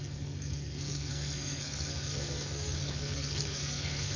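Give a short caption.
Spice-coated round brinjal slices sizzling as they fry in mustard oil on a tava.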